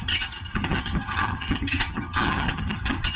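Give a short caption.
Wind rushing over and buffeting the microphone of a camera mounted on a slingshot ride's capsule as it swings through the air: a loud, continuous low rumble with a hiss that rises and falls.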